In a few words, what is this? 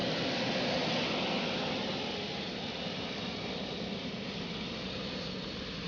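motorcycle engine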